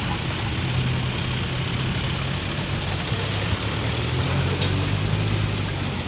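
Skoda Kodiaq Scout SUVs driving by slowly on a rough dirt track: a low engine hum whose pitch drops about halfway through, over a steady hiss.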